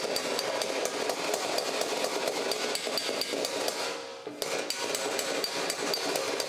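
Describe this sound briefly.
Body hammer tapping a dented sheet-metal panel against a hand-held dolly in rapid, steady metallic taps.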